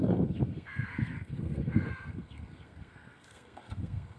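Crow cawing: harsh caws about a second apart, the last about two seconds in, over low rumbling noise.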